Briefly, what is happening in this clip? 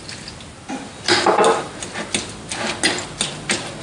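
Metal fork stirring and mashing a fresh cheese filling in a ceramic bowl, clicking and scraping against the bowl over and over, with a few louder knocks.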